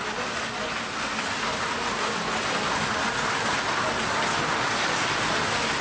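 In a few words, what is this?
amusement ride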